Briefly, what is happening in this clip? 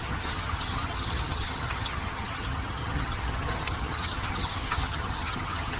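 Waterfall: a steady rush of falling water.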